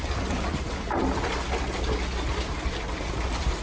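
Rain falling steadily: an even hiss with a low rumble underneath. A brief, short sound stands out about a second in.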